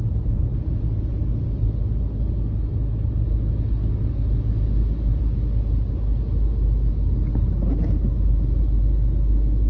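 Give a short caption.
Steady low rumble of a car on the move, heard from inside the cabin: engine and tyres on a wet road.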